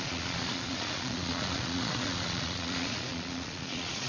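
A large curtain-style waterfall feature pouring down a wall into a pool: a steady rush of falling, splashing water, with a low hum that comes and goes underneath.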